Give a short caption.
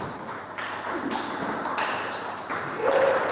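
Table tennis rally.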